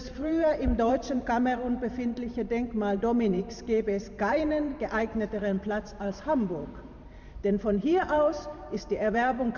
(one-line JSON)
{"title": "Echos unter der Weltkuppel 03 Westfront", "date": "2009-11-01 14:09:00", "latitude": "53.56", "longitude": "9.99", "altitude": "14", "timezone": "Europe/Berlin"}